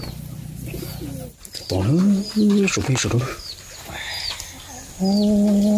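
A small bird chirping repeatedly with short high falling notes, and a man's voice giving three drawn-out low calls, the first about two seconds in and the last near the end.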